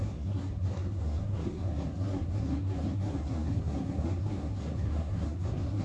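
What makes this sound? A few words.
car engine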